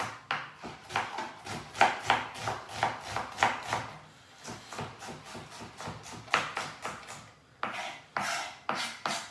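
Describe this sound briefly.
Kitchen knife dicing a red onion on a white cutting board.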